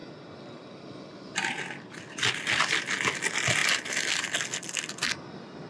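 Plastic instant-ramen wrapper crinkling and crackling as it is torn open and handled by hand. The crinkling starts about a second in, runs in quick bursts for about four seconds, and stops a little before the end.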